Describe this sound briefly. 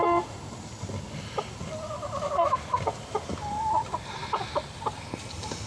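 A backyard flock of hens and roosters clucking: low murmured calls and runs of short, quick clucks that come and go.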